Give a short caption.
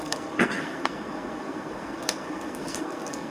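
Steamed blue crabs being picked apart by hand: small sharp cracks and clicks of shell.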